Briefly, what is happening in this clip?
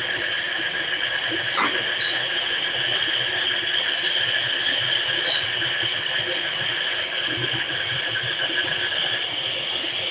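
Steady chorus of crickets trilling.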